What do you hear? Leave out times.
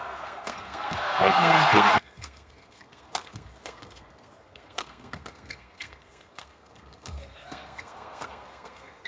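Arena crowd noise swelling loudly.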